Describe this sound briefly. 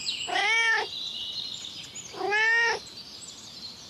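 Domestic cat meowing.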